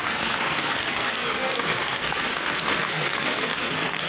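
Audience applauding: many hands clapping steadily after a joke.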